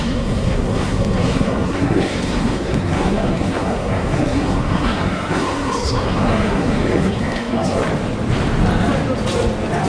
Friedrichshain, Berlin, Germany - Catching the underground-train from Frankfurter Allee to Frankfurter Tor
ubahn and bahnhof noises between frankfurter allee to frankfurter tor 170502-001.
recorded with zoom 4hn-sp, with wind protection.
2 May 2017, ~13:00